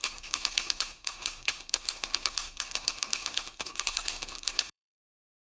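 Manual typewriter typing: a rapid, uneven run of sharp key strikes, several a second, that cuts off about five seconds in.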